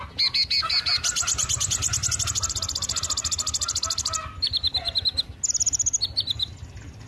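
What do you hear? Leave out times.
Kolibri ninja sunbird singing: bursts of very high, rapid trills and sharp chirps, broken by short pauses.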